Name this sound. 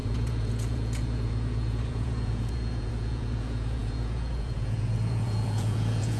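printer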